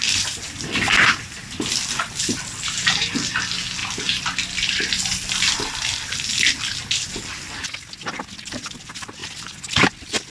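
Water from a garden hose splashing and spattering on the pen floor while pigs and their pen are washed down, with scattered sharp knocks. The loudest splash comes about a second in, and a cluster of knocks comes near the end.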